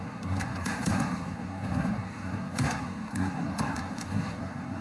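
Computer keyboard being typed on: scattered key clicks, with two much louder single strokes about a second in and just under three seconds in.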